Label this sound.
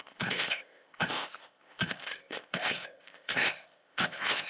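pick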